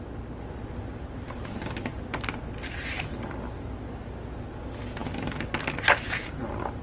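Glossy booklet pages being turned by hand: a string of short paper rustles and flaps, the loudest about five and a half seconds in.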